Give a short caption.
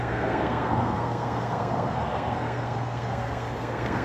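John Deere 2058 combine harvester running close by while cutting wheat, a steady engine drone with threshing noise.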